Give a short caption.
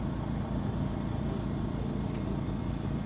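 A steady, low engine-like hum, with a couple of faint ticks over it.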